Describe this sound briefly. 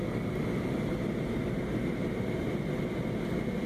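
Automatic car wash tunnel machinery running, a loud, even rush of noise with a faint steady high whine, heard through a glass window.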